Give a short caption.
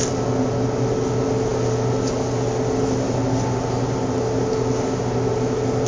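Steady mechanical hum in a small room, with a few brief scuffs of shoe soles on a smooth concrete floor.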